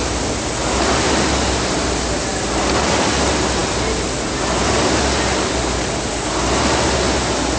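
Indoor rowing machine's air flywheel whooshing steadily. The rush swells and eases about every two seconds with each rowing stroke.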